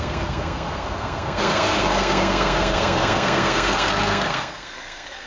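Power drill running a bit into metal: a steady grinding noise that comes in loud about one and a half seconds in and stops shortly before the end, after a quieter steady noise at the start.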